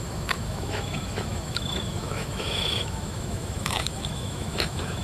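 Crickets and other insects calling: a steady high ringing, with three short buzzy trills. Over it, sharp crisp clicks of biting and chewing raw green vegetable stems, the loudest about three and a half seconds in.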